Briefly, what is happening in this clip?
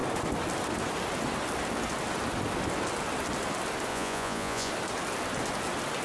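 Steady heavy rain falling.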